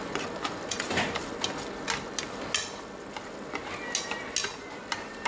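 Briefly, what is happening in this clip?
Shrimp sizzling and bubbling in a thick garlic-butter sauce in a frying pan as the sauce reduces and the shrimp finish cooking. Chopsticks stirring them click sharply and irregularly against the pan.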